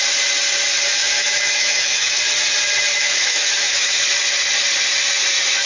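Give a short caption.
Large vintage electric drill running steadily under load as its twist bit bores into a block of wood, a continuous motor whine with the cutting noise.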